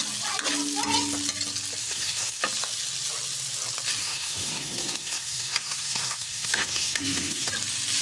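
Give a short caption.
Abalone, spider conch and small cuttlefish sizzling in hot oil in a wok, stirred and turned with a metal spatula that scrapes and clanks against the pan again and again.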